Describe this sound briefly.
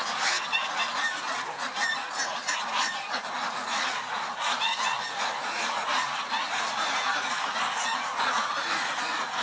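A large flock of domestic ducks calling all at once: a loud, steady din of overlapping quacks with no break.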